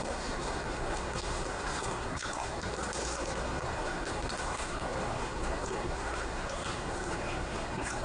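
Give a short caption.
Close-miked chewing and mouth sounds of a person eating rice noodles in coconut-milk curry, with many small wet clicks and light crunches.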